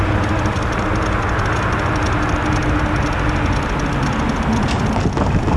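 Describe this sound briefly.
Steady rumble with the low hum of diesel locomotives in the distance.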